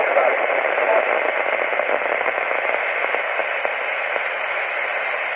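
Steady rushing FM static from a Kenwood TS-480HX transceiver's speaker: the received 10-meter signal has gone to noise as the distant station stops talking. The hiss ebbs slightly, with a faint spoken 'uh' in it.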